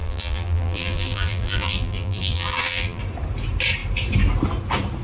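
Kittens' claws scrabbling and scratching on a sisal-rope scratching post: a string of faint scrapes and clicks, with a louder scrape about three seconds in and a soft thump a little over a second later.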